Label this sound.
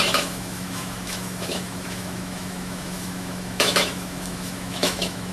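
wok and ladle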